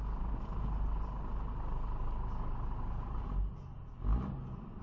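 Semi truck cab interior noise at highway speed: a steady low rumble of the diesel engine and road, with a brief louder surge about four seconds in.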